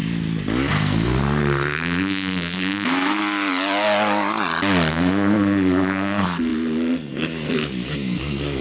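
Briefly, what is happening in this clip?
Kawasaki motocross bike's engine revving hard through a lap of a dirt track.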